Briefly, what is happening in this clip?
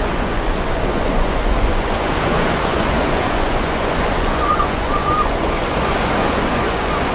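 Ocean waves washing onto a beach in a steady rush of surf.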